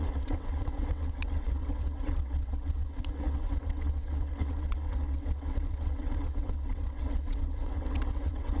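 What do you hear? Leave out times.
Steady, heavy rumble of wind buffeting and rough ground on a helmet-mounted camera during a cyclocross race ride over wet grass and mud.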